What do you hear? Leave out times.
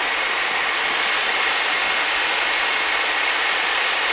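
Steady cockpit noise of a Grumman single-engine light airplane in cruise descent: an even, unchanging hiss of engine and airflow.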